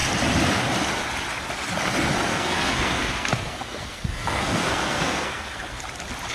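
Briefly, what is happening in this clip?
Small waves breaking and washing onto a pebble shore.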